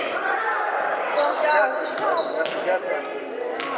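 Indoor football being kicked and bouncing on a sports-hall floor, heard as a few sharp thuds, the last and loudest near the end. The thuds echo in the large hall, over shouting voices.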